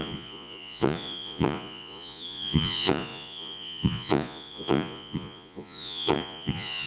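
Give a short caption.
Aerial fireworks going off in quick succession.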